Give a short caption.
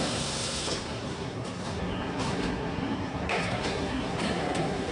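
Snack factory production machinery running.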